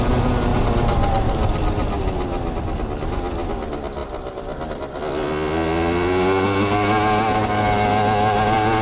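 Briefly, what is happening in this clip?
Rieju RR 50's 50 cc two-stroke moped engine under way.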